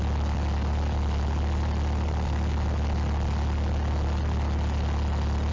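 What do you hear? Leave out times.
HTZ T-150K tractor's SW-680 six-cylinder diesel running steadily as the tractor drives, very loud and close to the microphone, with a strong low drone that holds at an even pitch.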